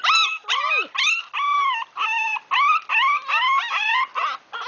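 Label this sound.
puppy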